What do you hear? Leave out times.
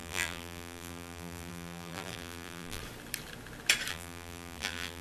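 Metal forks clinking and scraping against a plate and a plastic food container as two people eat, in scattered irregular clinks.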